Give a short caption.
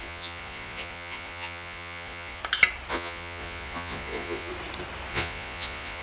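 Newborn baby monkey whimpering for milk in short, high-pitched squeaks that come in scattered clusters, mixed with a few sharp clicks.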